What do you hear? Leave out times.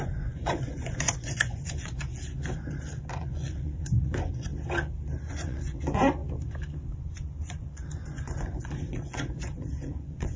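Notebook paper being folded and creased by hand: faint, irregular rustles and small crackles, with a steady low hum underneath.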